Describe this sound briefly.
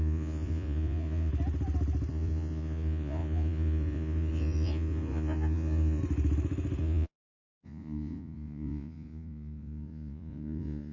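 Can-Am Maverick X3 side-by-side's turbocharged three-cylinder engine running steadily close by. After a sudden break it is quieter and revs up and down in several short swells as the machine crawls over rough dirt.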